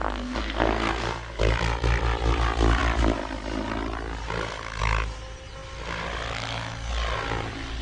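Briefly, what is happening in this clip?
XLPower Specter 700 V2 electric RC helicopter in aerobatic flight. Its rotor drone and tail-rotor whine rise and fall in pitch again and again as it manoeuvres and passes.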